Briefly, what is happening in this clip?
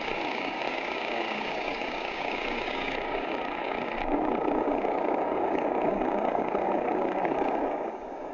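RADIWOW R-108 portable radio's speaker hissing with medium-wave static on 700 kHz, with WLW Cincinnati barely coming through as a very faint distant daytime signal.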